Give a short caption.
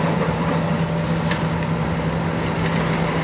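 Kiesel KMC 400 demolition excavator on a Hitachi base, its six-cylinder Isuzu diesel running steadily with a constant hum, while its grapple breaks and drags concrete rubble.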